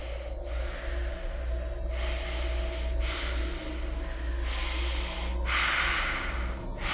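A space diver breathing hard inside a sealed helmet: seven quick, loud breaths, about one a second, over a steady low rumble.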